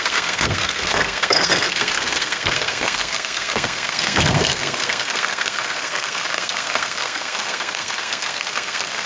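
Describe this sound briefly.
Steady rain falling, an even hiss.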